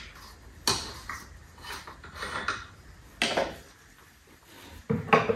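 Scattered light clicks and knocks of a funnel being handled and set into a truck's engine bay.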